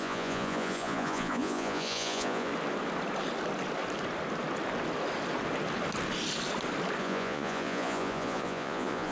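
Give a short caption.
Fast-flowing creek water rushing steadily, with a few brief higher hisses.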